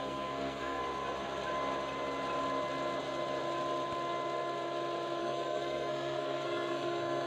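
Flour mill (chakki) running, driven by a Hassan Company 22 HP desi black diesel engine turning at about 275 RPM: a steady machine hum with a constant high-pitched whine.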